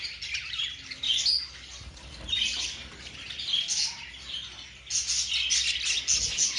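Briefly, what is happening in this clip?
A flock of budgerigars chirping and chattering nonstop, many short warbling calls overlapping.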